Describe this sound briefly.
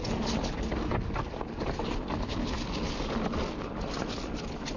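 Mountain bike rolling over a leaf-covered dirt singletrack.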